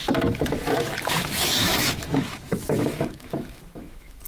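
Irregular splashing and sharp knocks on the canoe as a hooked lake trout is landed with a net beside the hull, with a burst of splashing about one and a half seconds in.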